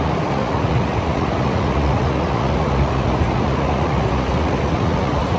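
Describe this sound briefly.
Steady rush of a flowing river. A low wind rumble on the microphone dies away just as it begins.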